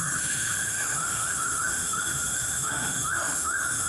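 A rapid series of short, arched animal calls, about three a second, getting louder in the last second or so, over a steady high-pitched drone.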